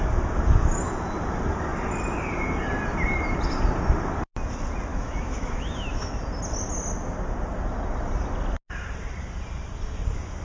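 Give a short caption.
Outdoor ambience of low wind rumble on the microphone with scattered small bird chirps.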